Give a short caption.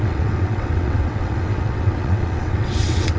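Steady low rumble of background machine noise, like a running fan or air handler, with a few brief faint clicks scattered through it.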